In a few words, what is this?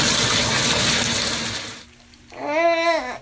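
washing machine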